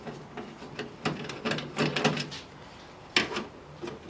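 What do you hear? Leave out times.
Irregular metallic clicks, knocks and short scrapes as the sheet-metal cover and screws of a Sun Fire V480 server chassis are worked loose by hand and with a tool.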